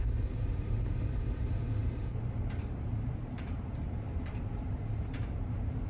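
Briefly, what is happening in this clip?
Steady low rumble of a large ferry's engines and hull vibration under way.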